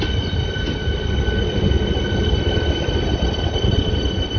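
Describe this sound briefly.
Siemens Nexas electric suburban train running into the platform.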